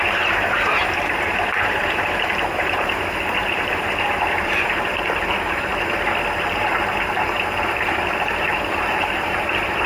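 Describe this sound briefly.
A few sharp knocks on a cutting board.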